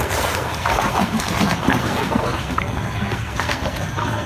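Water lapping and trickling against the hull of a small wooden rowboat as it is paddled, with scattered small splashes and knocks over a low steady rumble.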